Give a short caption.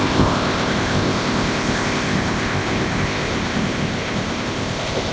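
Rough sea surf breaking on a pebble beach, waves crashing and washing in.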